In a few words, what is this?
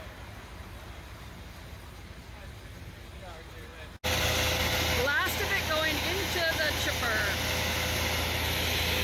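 chainsaw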